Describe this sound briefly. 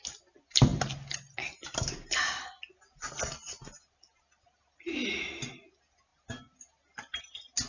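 Eating sounds: chewing and mouth noises with chopsticks clicking against a small bowl, in short bursts separated by pauses.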